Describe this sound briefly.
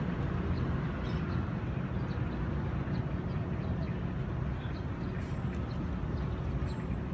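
Steady low rumble of outdoor street ambience, likely distant traffic, with faint short bird chirps scattered through it.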